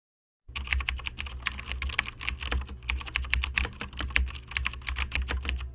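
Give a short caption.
Rapid computer keyboard typing.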